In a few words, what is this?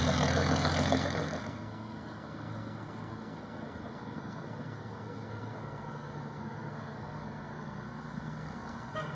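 fire truck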